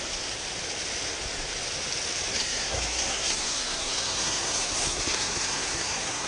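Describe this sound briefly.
Mountain waterfall rushing steadily down a rocky gill.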